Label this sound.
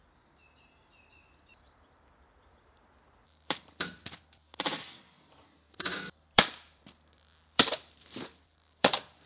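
whip sword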